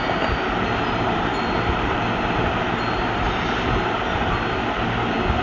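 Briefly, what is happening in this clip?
Steady background hiss of a quiet room.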